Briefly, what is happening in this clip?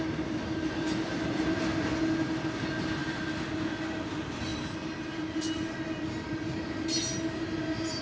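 Loaded double-stack intermodal well cars rolling past close by: a loud, steady rumble of steel wheels on rail with a continuous squealing tone from the wheels, and occasional sharp clanks.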